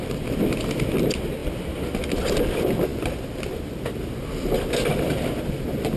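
A folded paper instruction sheet rustling and crinkling as it is handled and turned over, in scattered short crackles over a low steady rumble.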